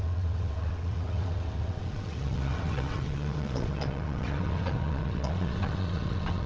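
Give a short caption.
Steady low drone of a John Deere 9300 four-wheel-drive tractor's diesel engine pulling a deep ripper under load, over the noise of the ripper shank tearing through soil and corn-stalk residue.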